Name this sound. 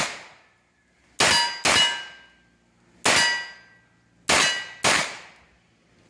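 gun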